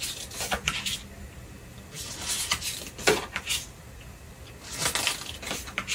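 Tarot cards being slid off the deck and laid on a pile, a soft sliding rub for each card, three times about two seconds apart, with a light tap as a card lands about three seconds in.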